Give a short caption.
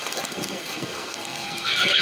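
Cross-country eventing horse galloping on turf, its hoofbeats sounding.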